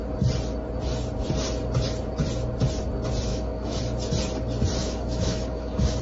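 Angled paintbrush stroking paint onto a wall, a soft swishing scrape back and forth at about two strokes a second.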